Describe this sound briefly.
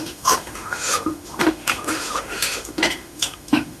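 A person eating by hand: wet chewing and lip smacks with many irregular sharp clicks, and fingers working through rice.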